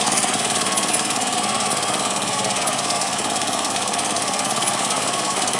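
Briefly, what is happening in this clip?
Chinese D30 single-cylinder diesel engine of a paddy water-channel cutting machine running steadily under load as it churns through a flooded rice field.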